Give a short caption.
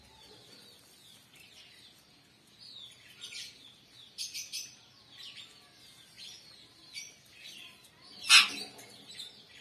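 Indian ringneck parakeets chattering, many short high chirps one after another.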